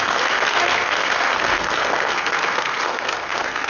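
Audience applauding after a speech, a dense patter of many hands clapping that is loud at first and slowly dies down.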